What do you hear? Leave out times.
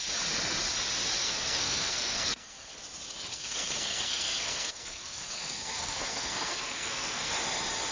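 Angle grinder with a sanding disc running and grinding along the edge of a countertop's sink cut-out, with a high motor whine; it stops and starts again several times.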